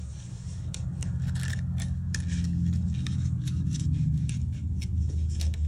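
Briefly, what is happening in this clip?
A paper strip being woven over and under the cardstock strips of a basket-weave card base and pressed flat by hand: light paper rustling and many soft ticks of paper against paper, over a low steady hum.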